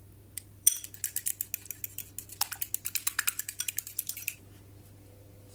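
A metal fork clinking rapidly against a small glass bowl as egg yolk and milk are beaten together, for about four seconds. It follows a couple of single taps.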